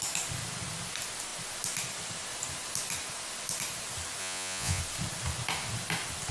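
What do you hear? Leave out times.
Computer mouse and keyboard clicking irregularly: a scatter of sharp single clicks, with soft low thuds among them.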